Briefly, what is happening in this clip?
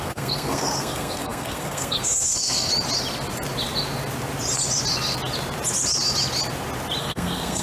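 Chickadee fledgling giving short, high-pitched dee-dee calls, repeated irregularly throughout, over a low background hum.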